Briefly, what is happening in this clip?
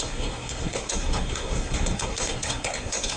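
Typing on a computer keyboard: irregular runs of keystroke clicks with short pauses between words.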